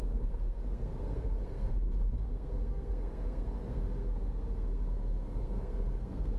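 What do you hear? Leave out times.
Inside a MINI hatchback's cabin.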